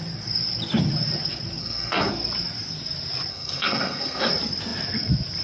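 Iron chain being handled and threaded through a metal door frame: several sharp metallic clinks, loudest about two seconds in and near the end, over a steady high-pitched drone.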